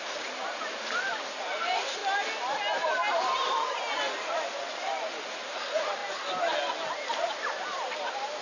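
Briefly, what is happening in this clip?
A shallow river rushing over rocks in a steady wash of running water.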